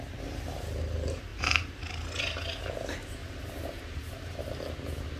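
A cat purring steadily with a low, even purr while it is being combed, its purr a sign of contentment. A brief scratchy sound comes about one and a half seconds in.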